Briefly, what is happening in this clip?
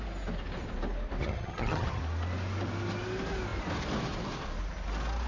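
Garbage truck's diesel engine pulling away and easing off as the truck drives, its pitch climbing and dropping several times through the gears. Short knocks and rattles are mixed in.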